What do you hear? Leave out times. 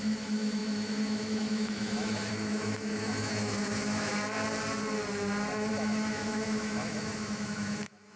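Quadcopter with four RCMC 2826 brushless motors spinning Gemfan 9x4.7 propellers, hovering and manoeuvring: a steady buzzing drone whose pitch wavers up and down with throttle corrections.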